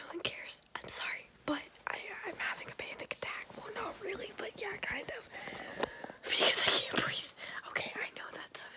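A young woman whispering close to the microphone, with a louder breathy rush about six seconds in.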